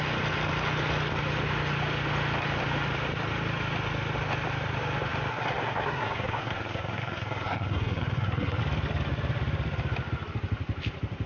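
Motorcycle engine running while ridden, louder for a while about two-thirds of the way through, then its beats slow and die away until it cuts off just before the end. A single click follows in the quiet.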